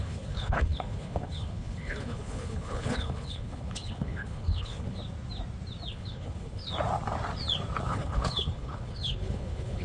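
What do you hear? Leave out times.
Sun-dried mud bricks being knocked and set in place.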